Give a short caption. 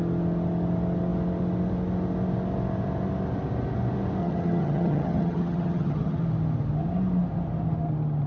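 Ford Fiesta ST Mk7's turbocharged 1.6-litre four-cylinder engine, resonator deleted, heard from inside the cabin under hard acceleration.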